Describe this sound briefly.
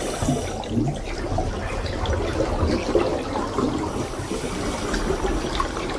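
Underwater scuba breathing through a regulator.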